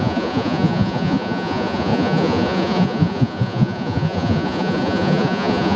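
Steady rushing background noise with a faint, steady high whine running through it.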